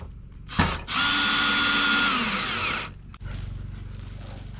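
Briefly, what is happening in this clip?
Power drill running in bursts.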